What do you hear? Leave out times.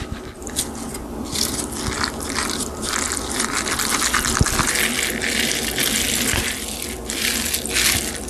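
Wooden chopsticks mixing sauced noodles and shredded cabbage in an earthenware bowl: wet, sticky squelches with irregular light clicks of the chopsticks against the bowl.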